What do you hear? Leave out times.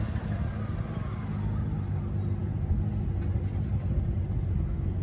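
A vehicle's low, steady rumble.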